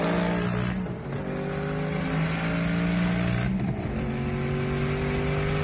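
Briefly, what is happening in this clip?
Cars racing at highway speed.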